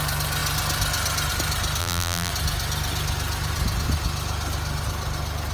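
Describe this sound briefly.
Suzuki Carry DD51B kei truck's small three-cylinder engine idling steadily.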